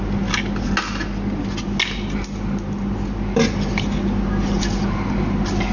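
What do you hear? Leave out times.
Plastic clicks and scrapes of a Škoda Octavia power window switch module being handled and pressed into its plastic trim bezel, a dozen or so sharp ticks spread irregularly.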